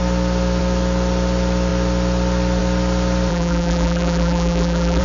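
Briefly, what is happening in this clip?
Steady electrical hum over a faint hiss on a broadcast audio line. Several low tones are held without change.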